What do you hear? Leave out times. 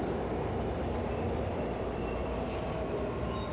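A MARTA rail car running on the line, heard from inside the car: a steady, loud rumble of wheels on track.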